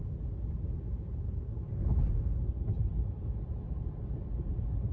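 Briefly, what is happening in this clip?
Road noise inside a moving car's cabin: a steady low rumble of tyres and engine.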